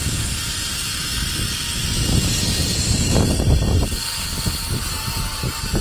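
Wind rushing and buffeting over the microphone during a fast zipline ride, with the trolley's pulleys rolling along the steel cable. A faint thin whine comes in about two-thirds of the way through and drops slightly in pitch.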